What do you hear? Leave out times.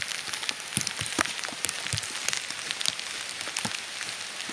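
Steady heavy rain, with many sharp drops striking surfaces close by and a few louder clusters of hits.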